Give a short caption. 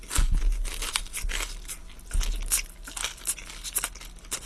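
Close-miked eating: chewing with many short crisp crunches and mouth clicks, and spaghetti slurped off a fork.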